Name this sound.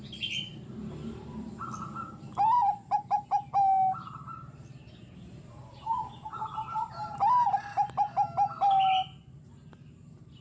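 zebra dove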